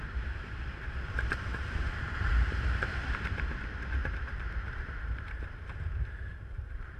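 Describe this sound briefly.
Wind rushing over the camera microphone during a parachute descent: a steady low rumble.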